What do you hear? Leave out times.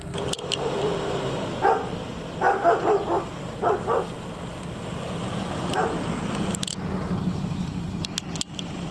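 Ford F250 Super Duty pickup's gasoline V8 running steadily.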